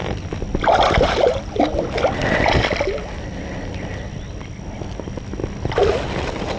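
Water splashing and sloshing beside a float tube as a caught bass is released. The busiest splashing is about a second in, with sharp slaps near one and near three seconds, and a shorter splash around six seconds.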